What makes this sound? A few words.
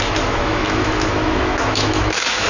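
power tool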